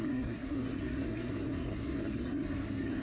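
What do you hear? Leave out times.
KTM 790 Adventure R's parallel-twin engine running while the motorcycle is ridden, its pitch rising and falling slowly several times as the speed changes.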